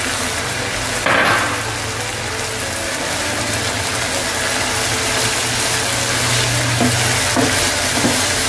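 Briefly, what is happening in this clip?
Corn kernels sizzling steadily in a hot frying pan.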